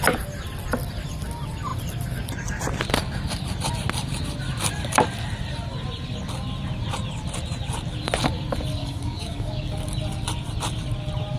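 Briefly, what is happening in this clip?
Chickens clucking while a knife cuts through a pineapple.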